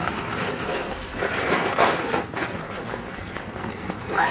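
Fabric of a ram-air trainer kite rustling and crinkling as it is pressed down to push the air out through its unzipped rear vent.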